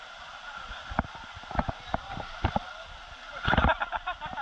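Irregular splashes and knocks of water, with a louder cluster of splashing near the end, over the steady rush of a waterfall.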